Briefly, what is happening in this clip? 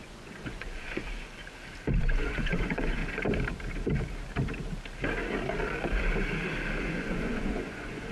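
Kayak paddling on calm water: paddle blades dip and splash at an uneven pace, and water drips and laps along a plastic recreational kayak hull.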